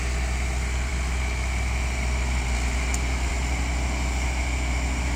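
Diesel engine of a loaded Hino dump truck running steadily as the truck crawls through soft dirt.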